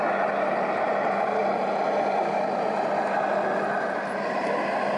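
Radio-controlled scale model Komatsu D65PX crawler dozer driving over a concrete floor, with a steady, even vehicle running sound.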